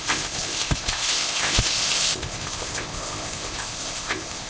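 Onion, garlic paste and chilli paste sizzling in hot mustard oil in a pan, stirred, with occasional sharp knocks of the stirring utensil against the pan. About a second and a half in the sizzling grows louder and hissier for about a second, then drops back suddenly.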